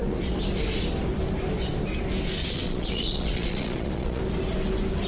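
Hair cracking during a head massage: fingers rubbing and tugging strands of hair at the scalp, making short crackling bursts about once or twice a second over a steady low background noise.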